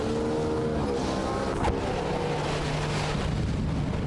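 Outboard engine of an inflatable lifeboat running at high speed, its pitched note wavering and then sinking into the rush of water and spray against the hull, with one brief knock about two seconds in.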